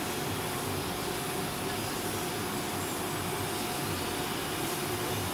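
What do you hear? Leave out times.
MISSILECNC M5S CNC router's spindle running with a steady whine over a steady machine din as its gantry works over a board on the table.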